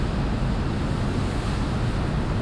Pempelfort, Düsseldorf, Deutschland - Düsseldorf, Münstertherme, swim hall
Inside the swim hall. The sound of workers cleaning the place.
This recording is part of the intermedia sound art exhibition project - sonic states
soundmap nrw - topographic field recordings, social ambiences and art places